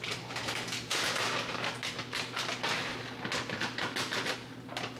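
Plastic cheese package crinkling and crackling in the hands as it is opened and the cheese shaken out into a saucepan: a rapid run of small clicks and rustles, busiest about a second in.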